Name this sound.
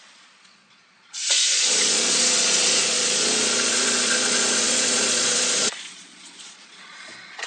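water tap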